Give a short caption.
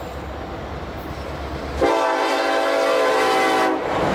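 Freight train's locomotive horn sounding two long blasts on the approach.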